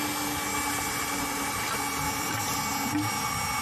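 Small battery-powered Rule maintenance pump running steadily with a faint hum, circulating water through the Naiad stabilizer's clogged heat exchanger to flush out dark debris. A single short click a little after three seconds in.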